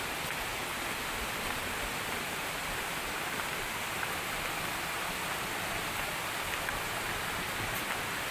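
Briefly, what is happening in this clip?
Steady rush of flowing stream water, with a few faint scattered clicks.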